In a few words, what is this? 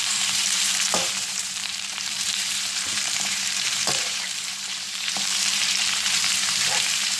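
frying food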